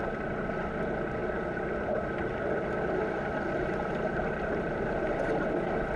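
Underwater pool noise heard through a submerged camera: a steady, dense churning rush of water from finned swimmers kicking and grappling, with a faint steady high hum underneath and a couple of soft thumps.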